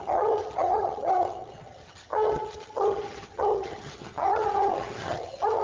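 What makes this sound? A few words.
dog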